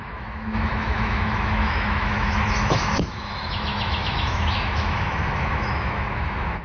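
A faint snap of the Samick SHT 40 lb recurve bow's string on release, then about a quarter of a second later a loud, sharp smack as the arrow hits the target. Birds chirp throughout.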